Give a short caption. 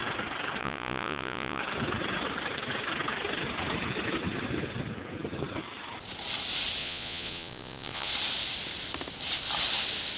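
Steady hissing noise of outdoor field sound throughout.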